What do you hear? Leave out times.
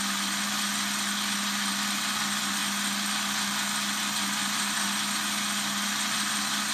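Countertop electric blender running steadily, blending milk and garlic for garlic sauce, with a steady motor hum.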